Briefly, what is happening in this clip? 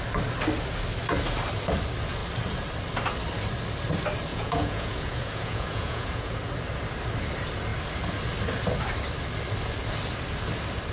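Diced turnips frying in oil in a nonstick wok, stirred with a spatula: a steady sizzle with scattered knocks and scrapes of the spatula against the pan.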